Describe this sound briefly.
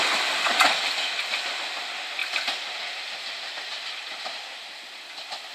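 Two-car KiHa 47 diesel railcar train passing close by.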